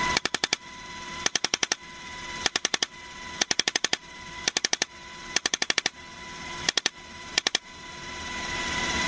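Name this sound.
machine gun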